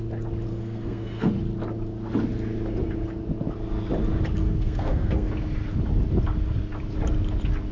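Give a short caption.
A boat motor hums steadily while wind buffets the microphone. Small clicks and taps come through as a panfish is handled and unhooked.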